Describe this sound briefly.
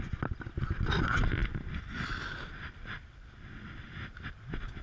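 Plastic kayak hull dragged over beach sand.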